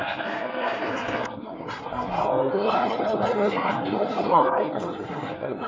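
Several people's voices talking and calling over one another, a general chatter of spectators and people around a football pitch. The sound changes abruptly about one and a half seconds in, as one recording gives way to another.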